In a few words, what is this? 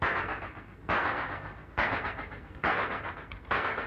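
bell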